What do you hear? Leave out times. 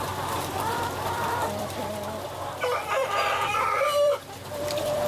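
Broiler breeder chickens clucking continuously.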